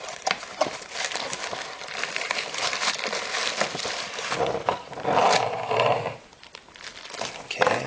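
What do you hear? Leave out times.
White paper wrapping being crumpled and crinkled by hands as a camera is pulled from its box and unwrapped. There are dense crackles.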